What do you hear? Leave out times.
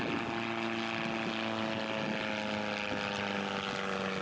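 Silence Twister aerobatic plane's propeller engine droning through its display routine. The engine note slides down in pitch a few times as the plane passes and manoeuvres.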